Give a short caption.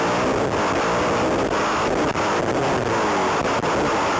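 Suzuki motocross bike's engine revving up and down as it is ridden hard around a dirt track.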